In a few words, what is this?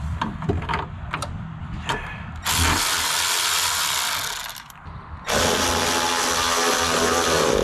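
cordless ratchet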